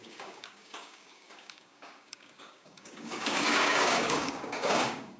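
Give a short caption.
Schindler elevator car doors sliding shut after the door-close button is pressed.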